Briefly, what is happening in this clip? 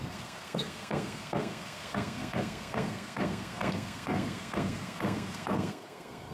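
A hand tool striking wood.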